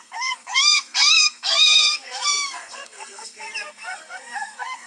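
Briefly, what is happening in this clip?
Several three-week-old beagle puppies baying at once, in high, overlapping cries that each rise and fall in pitch.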